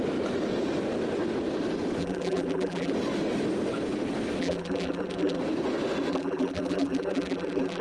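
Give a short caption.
Freight train cars rolling past close by: a loud, steady noise of steel wheels running on the rails, with no engine or horn, and a few faint brief ticks over it.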